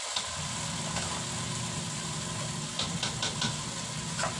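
A knife cutting peeled sponge gourd in the hand, the chunks dropping into a metal bowl: a quick run of four sharp clicks about three seconds in and one more near the end, over a steady low hum.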